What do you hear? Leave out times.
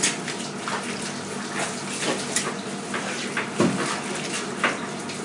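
Flathead being filleted by hand on a plastic cutting board: scattered sharp clicks and taps of the knife and the fish against the board, over a steady rush of running water and a low steady hum.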